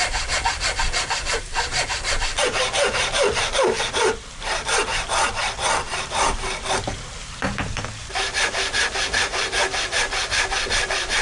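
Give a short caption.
Wooden frame saw cutting across a wooden beam by hand.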